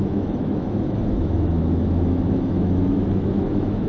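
Audi RS3's turbocharged 2.5 TFSI five-cylinder running at low revs on a chassis dynamometer, heard from inside the cabin with the exhaust valves open, as the car is shifted up into fourth gear to line up for a power run. It makes a steady low drone.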